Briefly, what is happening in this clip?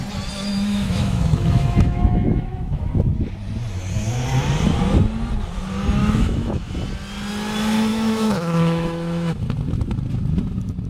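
Rally car engine accelerating hard, revving up and changing gear several times as the car speeds past.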